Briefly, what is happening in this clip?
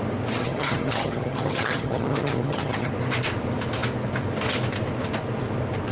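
Small clicks and taps of fingers and a tool on an opened iPad's metal housing, cables and connectors, over a steady background hum.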